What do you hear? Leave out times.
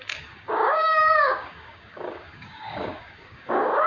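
A cat meowing for food.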